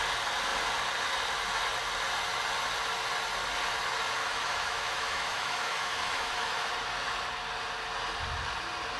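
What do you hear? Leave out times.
Sky-Watcher AZ-GTi telescope mount's motors slewing at full speed in a GoTo.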